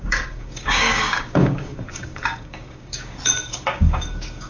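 Tableware clinks and knocks on a table: a hard knock about one and a half seconds in as a drinking tumbler is set down, then chopsticks clinking with a brief ring a couple of seconds later.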